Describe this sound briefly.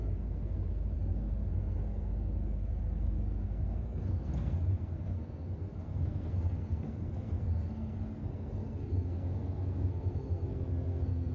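A bus driving, heard from inside the cabin: a steady low rumble of engine and road noise, with the engine note rising and changing as the bus alters speed.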